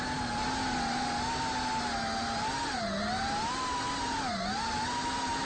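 FPV quadcopter's electric motors and propellers whining at high throttle, heard close from the onboard camera, the pitch dipping and climbing back twice (about three seconds in and again near four and a half seconds) as the throttle is eased and reapplied.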